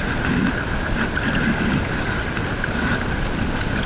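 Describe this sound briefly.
A stand-up paddle board's paddle dipping and pulling through the water, with splashing and lapping at irregular strokes, over a steady high hum.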